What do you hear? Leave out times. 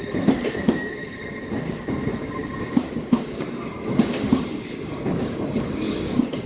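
LNER Azuma multiple unit running past along the platform.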